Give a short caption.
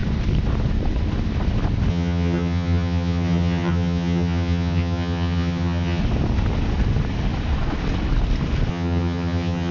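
Moving passenger train running along the track, heard from an open window: steady wheel and rail rumble under heavy wind buffeting on the microphone.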